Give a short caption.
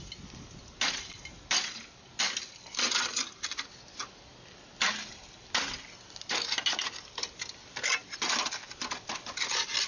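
Metal rod prying and scraping at the cut seam of a sheet-steel scooter muffler.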